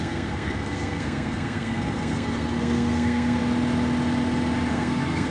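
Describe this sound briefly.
Inside a Plaxton Centro single-deck bus under way: the engine and drivetrain drone steadily, with a hum that fades and comes back several times as the bus pulls away and eases off.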